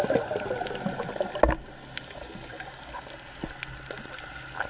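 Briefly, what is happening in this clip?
Underwater sound picked up through an action camera's housing during a spearfishing dive: a steady low hum under scattered clicks and knocks.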